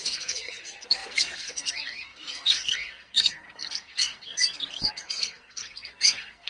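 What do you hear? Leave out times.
African lovebirds chirping and chattering continuously in their breeding cages: shrill, overlapping high-pitched calls with sharp squeaks, many birds at once.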